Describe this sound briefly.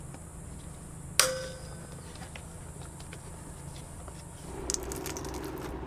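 Claw hammer driving a chisel under a wooden grab rail on a boat deck.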